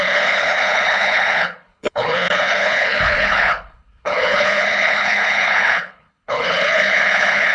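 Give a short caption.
A pig screeching over and over while held for hoof trimming, a sign of its distress at being restrained.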